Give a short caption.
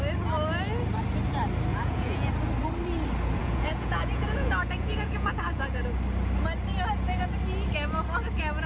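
Steady low rumble of wind on the microphone and the running of a moving auto-rickshaw, heard from inside its open passenger cabin. Voices come and go over it.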